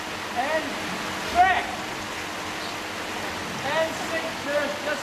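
Steady rush of water in a large indoor filming tank, with voices calling out over it a few times.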